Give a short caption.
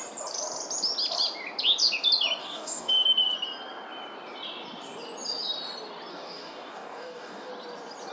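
Small birds chirping and calling in quick, varied bursts.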